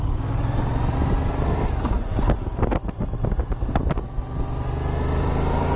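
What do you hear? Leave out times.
Yamaha FZ-07's 689 cc parallel-twin engine pulling away and accelerating, its pitch rising and dropping back several times as it revs.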